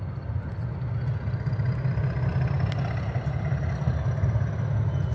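Metre-gauge diesel locomotive approaching, its engine a steady low rumble that grows gradually louder. A faint high whine rises slowly in pitch above it, and there is a single sharp click about two and a half seconds in.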